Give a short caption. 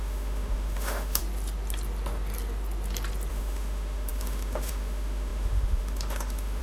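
Melted, over-sticky slime being pressed and pulled apart by hand as a little activator is worked in.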